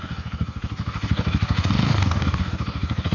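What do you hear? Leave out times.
Small motorcycle engine running with a rapid putter, revved up and eased off several times.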